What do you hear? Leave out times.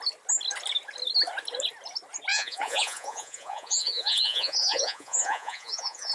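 Gambel's quail giving soft, scattered chirps and short clicking notes, faint and irregular throughout.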